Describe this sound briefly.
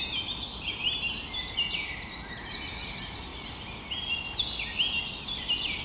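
Birdsong: many small birds chirping and singing in short overlapping high phrases over a faint steady background.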